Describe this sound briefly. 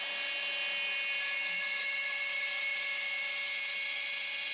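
A CNC-driven trim router running at high speed, its bit cutting fibreboard, with a vacuum drawing air through the dust shoe hose: a steady high whine throughout.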